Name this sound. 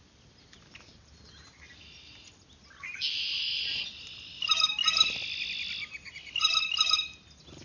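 songbird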